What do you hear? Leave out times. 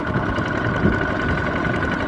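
Single-cylinder diesel engine of a two-wheel walking tractor running steadily under load as it drags its cage wheels through flooded paddy mud, with a steady high whine above the engine's chugging.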